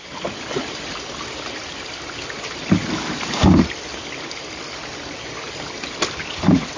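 Footsteps and rustling through dry bamboo leaves and undergrowth, with a few sharper crunches and thumps, the loudest about three and a half seconds in, over a steady background hiss.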